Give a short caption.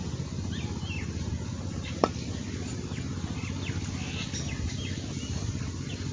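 Birds calling over a steady low background noise.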